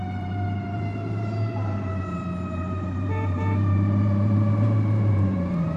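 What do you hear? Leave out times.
Siren wailing.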